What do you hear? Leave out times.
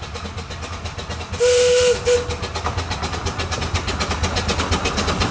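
Narrow-gauge steam locomotive approaching, its running growing steadily louder with rapid rhythmic beats.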